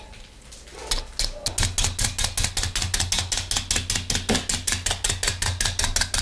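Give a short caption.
Needle meat tenderizer stabbed rapidly into a raw beef slab on a wooden board.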